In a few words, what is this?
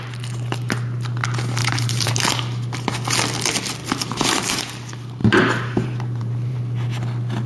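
foil wrapper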